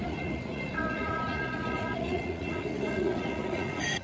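San Diego Trolley light-rail train running close by with a steady high whine over street noise. A chord of several held tones sounds briefly at the start and again for about a second from about a second in. The sound cuts off abruptly just before the end.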